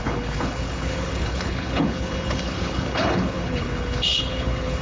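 Kobelco SK200 excavator running steadily with a constant whine while loading soil into a dump truck. There are a couple of sharp knocks about one and a half and two and a half seconds in, and a brief high chirp about three and a half seconds in.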